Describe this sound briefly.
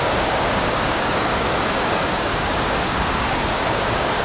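Steady rush of airflow over an onboard Mobius camera on an HK BFG glider in flight.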